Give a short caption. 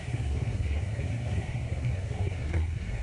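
A steady low rumble.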